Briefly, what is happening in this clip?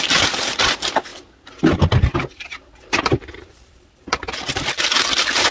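Cardboard packaging and plastic wrap rustling and crinkling in irregular bursts as a robot vacuum is unpacked by hand.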